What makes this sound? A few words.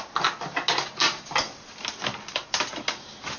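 laptop handling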